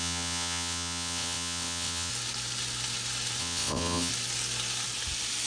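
Cooking oil sizzling in a hot frying pan on the stove: a steady high hiss, with a short thump about four seconds in.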